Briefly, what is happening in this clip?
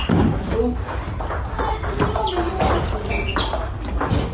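Table tennis ball knocking off paddles and the table in a rally: a string of short, sharp clicks.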